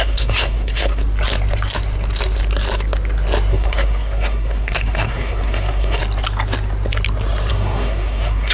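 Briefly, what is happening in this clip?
Close-miked eating: chewing with many short sharp crunches, over a steady low hum.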